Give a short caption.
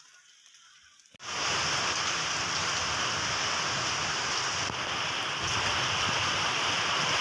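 Hail and rain falling.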